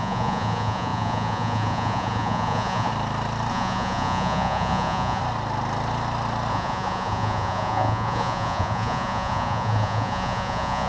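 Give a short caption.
Single-cylinder Suzuki DR dual-sport motorcycle engine.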